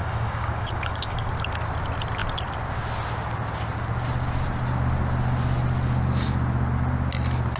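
Low, steady hum of road traffic with a vehicle engine growing louder over the second half, under scattered light ticks; two sharp clicks near the end.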